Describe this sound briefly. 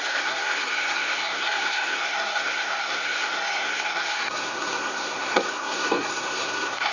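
A steady high machine whine, like an electric motor or blower, with light scrapes and taps from sand being packed into moulding flasks. The whine changes pitch abruptly a few times.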